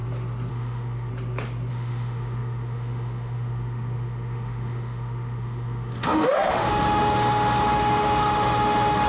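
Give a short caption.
Low steady hum with a couple of light clicks.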